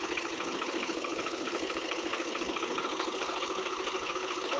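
New Holland TT 55 tractor's diesel engine running steadily, with a rapid even knocking beat.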